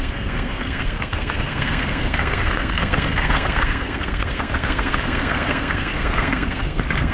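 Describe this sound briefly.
Mountain bike ride noise: a steady rush of wind on the camera microphone mixed with tyre and frame noise.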